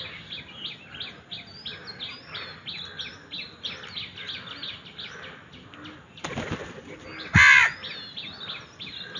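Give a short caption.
Birds chirping rapidly and without a break, high-pitched.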